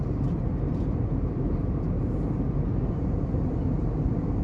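Airbus A321neo airliner cabin noise in cruise: the steady low rush of the engines and airflow heard from a window seat beside the engine.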